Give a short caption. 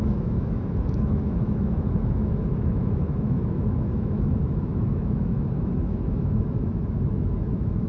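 Steady low rumble of road and engine noise inside a moving car's cabin.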